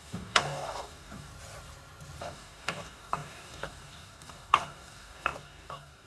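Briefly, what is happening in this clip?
A wooden spatula stirring and scraping chopped onion in hot oil in a non-stick frying pan, with scattered taps against the pan and a faint sizzle.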